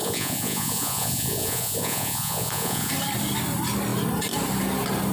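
Food frying in a pan: a steady sizzling hiss, with a few sharp clicks, the loudest about four seconds in.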